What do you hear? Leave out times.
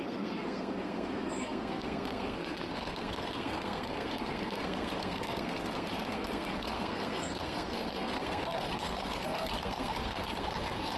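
Outdoor ambience with a steady hiss and scattered short bird chirps.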